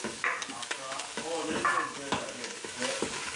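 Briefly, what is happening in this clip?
Meat sizzling in an Instant Pot's stainless steel inner pot, stirred with a wooden spatula that scrapes and taps against the metal.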